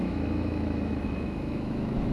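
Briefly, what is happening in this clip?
Motorcycle engine running while riding a gravel trail, its pitch repeatedly rising and falling with throttle and gear changes.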